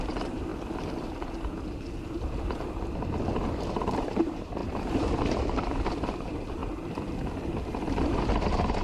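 Mountain bike riding fast down a dirt trail: a steady rush of tyres rolling over packed dirt and leaf litter, with short rattles and knocks from the bike over bumps and wind on the microphone.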